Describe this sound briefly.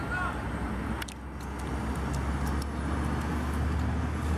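Diesel semi-trucks passing on a highway with a steady low engine rumble.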